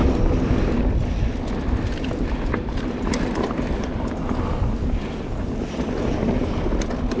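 Mountain bike descending a dirt trail: wind rushing over the microphone and tyres rolling on dirt, with scattered clicks and knocks from the bike rattling over bumps and a faint steady buzz underneath.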